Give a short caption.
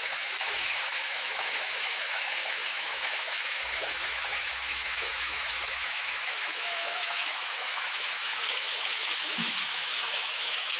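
Heavy rain pouring steadily, an even hiss of drops splashing on wet ground.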